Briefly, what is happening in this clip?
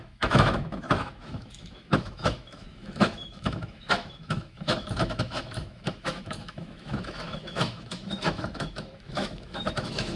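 Tin snips and a hand tool on the stainless flipper piece of a 1955–57 Chevy as the old felt strip is cut and pulled off: an irregular run of sharp metallic clicks and snaps.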